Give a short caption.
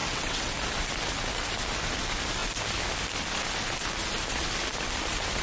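Steady rain falling, with scattered sharp drop hits and a low steady rumble underneath.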